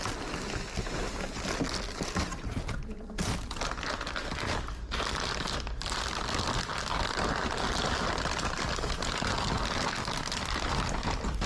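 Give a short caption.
Plastic crinkling and rustling with frequent small clicks and knocks as parts are handled, over a steady low hum.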